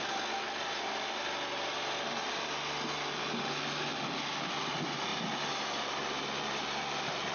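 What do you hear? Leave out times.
Bobcat 463 skid-steer loader's diesel engine running steadily at working revs while the loader moves soil and rocks.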